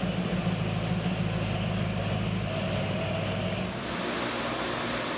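Chevy 383 stroker V8 with a Holley 750 carburetor and hydraulic roller cam idling steadily at about 800 rpm on an engine dyno, after a completed sweep pull.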